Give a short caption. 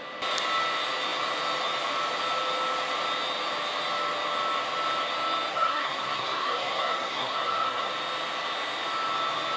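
Industrial drum vacuum running steadily, a loud rushing noise with a high whine.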